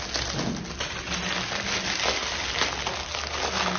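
Clear plastic gift wrapping crinkling and rustling in irregular crackles as a small wrapped gift is pulled open by hand.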